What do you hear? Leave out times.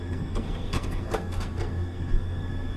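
Office copier-printer running: a steady low hum under a string of clicks and ticks, with short steady whines that start and stop as the paper feeds.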